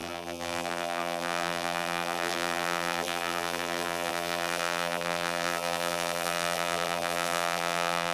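Tatra 813 eight-wheeled trial truck's diesel engine running steadily under load as the truck climbs a steep dirt slope; the engine note rises about half a second in and then holds.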